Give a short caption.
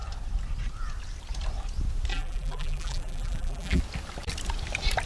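Liquid poured from a steel tumbler into an aluminium cooking pot and stirred with a ladle, with scattered light clicks over a low, steady rumble.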